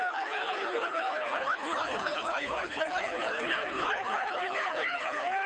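Many people talking and calling out over one another at once, a dense, loud babble of voices.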